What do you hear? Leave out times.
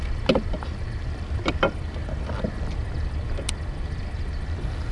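Steady low rumble of wind and water around a small wooden boat.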